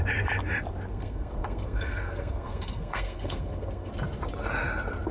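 Tibetan Mastiff puppy eating from a stainless steel bowl on a stand: scattered clicks and knocks of its mouth and food against the metal.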